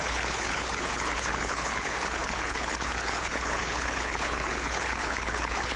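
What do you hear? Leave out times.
A congregation applauding.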